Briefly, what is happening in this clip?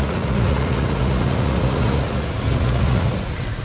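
Diesel engine of heavy earthmoving machinery running, its note rising and falling with load.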